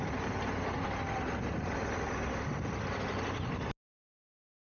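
Honda Africa Twin DCT's parallel-twin engine running while riding, with steady wind and road noise on the on-board microphone, cutting off suddenly about four seconds in.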